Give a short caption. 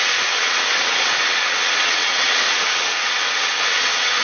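Hypertherm Powermax 105 plasma cutter with FLUSHCUT consumables, its arc cutting steadily through 25 mm steel in a continuous high hiss without a break. The torch is held flat to flush-cut a lifting lug off the base plate.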